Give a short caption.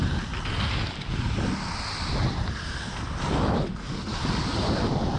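Wind buffeting the microphone and skis rushing through deep powder snow at speed, with the noise rising and falling in repeated swells through the turns.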